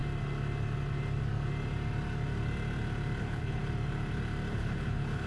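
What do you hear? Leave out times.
Polaris Ranger UTV engine running steadily as the machine drives over snow, heard from inside the cab.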